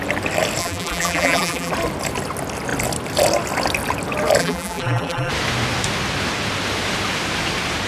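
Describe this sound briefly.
Water poured in a thin stream splashing over raw chicken pieces being rinsed by hand in an enamel basin.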